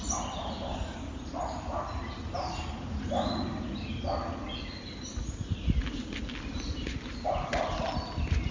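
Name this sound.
cough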